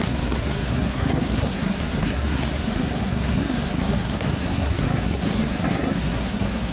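Kitten purring softly and steadily, a low continuous rumble, with a few faint clicks.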